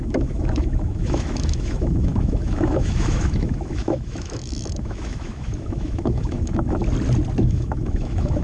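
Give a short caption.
Wind buffeting the microphone with a steady low rumble, over water slapping and splashing irregularly against the hull of a kayak moving through choppy lake water.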